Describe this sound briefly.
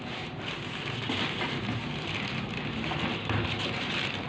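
Plastic wrap crinkling and polystyrene foam packing rubbing as hands grip and shift a boxed printer in its packaging.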